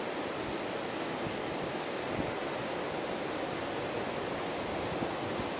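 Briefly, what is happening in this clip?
Ocean surf breaking continuously, mixed with the rush of river water flowing into the sea: a steady, even wash of water noise.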